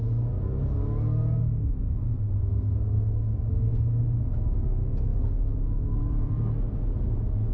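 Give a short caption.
Race car engine heard from inside the cabin at speed on a track.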